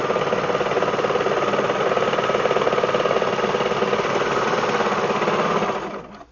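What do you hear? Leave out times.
Baby Lock Celebrate serger running at a steady speed, stitching a knit waistband seam.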